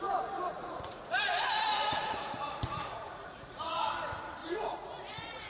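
Football players shouting to each other during play, the loudest call about a second in, with the thuds of a football being kicked on artificial turf and one sharp kick about halfway through.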